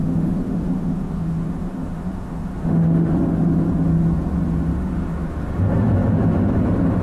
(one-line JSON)
{"title": "Genappe, Belgique - Inside the bridge", "date": "2016-04-15 13:10:00", "description": "Inside an higway bridge. Recording the expansion joint, with the intense reverberation of the trucks crossing.", "latitude": "50.62", "longitude": "4.53", "altitude": "83", "timezone": "Europe/Brussels"}